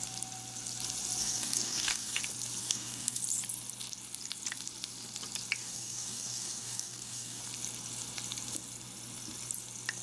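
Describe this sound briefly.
Breaded pork cutlet deep-frying in a tiny pot of oil: a steady sizzle.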